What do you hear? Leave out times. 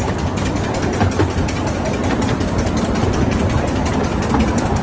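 Steady rumble and clatter of a miniature steam train's open carriages running along the track, heard from on board, with scattered sharp clicks.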